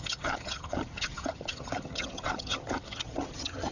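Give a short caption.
A person chewing a mouthful of pounded cucumber salad with boiled egg and fresh basil.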